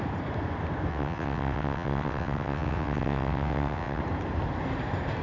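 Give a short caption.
A long string of autorack freight cars rolling past at steady speed: the continuous, even noise of steel wheels running on the rails.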